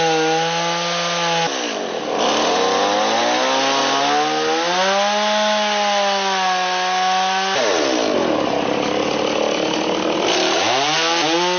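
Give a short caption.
Stihl MS 170 two-stroke chainsaw cutting into a block of wood, the bar dug straight in. The engine runs at high revs with its pitch sagging and rising under load, and eases off several times between cuts before revving up again.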